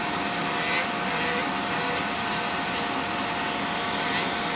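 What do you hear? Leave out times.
Electric nail drill running with a steady whine while its cylindrical burr grinds down a toenail thickened by fungal infection, in repeated short scraping passes.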